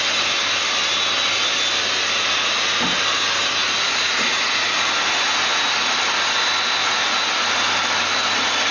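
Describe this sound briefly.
Festool Domino joiner's motor running steadily with a loud hiss.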